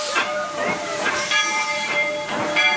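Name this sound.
steam locomotive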